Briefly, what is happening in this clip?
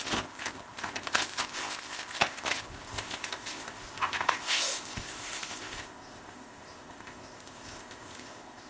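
Plastic packaging bags crinkling and rustling as they are handled and opened, with many sharp crackles and clicks.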